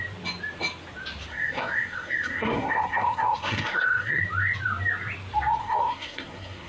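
White-rumped shama singing a run of short whistled notes and slurred trills, busiest through the middle of the stretch, with a few light taps. The singer is the male, in breeding condition and courting.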